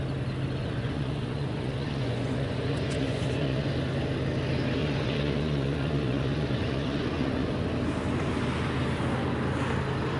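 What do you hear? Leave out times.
Distant diesel locomotives of an approaching freight train: a steady low engine drone that grows slowly louder.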